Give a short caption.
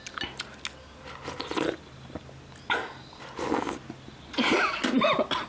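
A person eating rice soaked in sour soup with chopsticks: repeated slurps and chewing, in short irregular bursts.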